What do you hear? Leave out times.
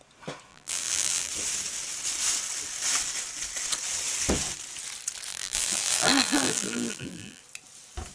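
Loud close-up rustling and crinkling, like material being handled right at the microphone.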